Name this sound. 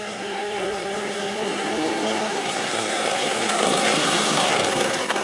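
motorcycle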